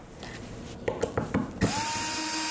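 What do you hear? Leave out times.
Cordless drill/driver backing screws out of a wooden box lid.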